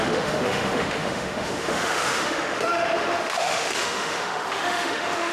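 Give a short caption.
Ice hockey play in an echoing arena: several sharp clacks and thuds of sticks, puck and boards over a steady hall din, with scattered voices of players and spectators.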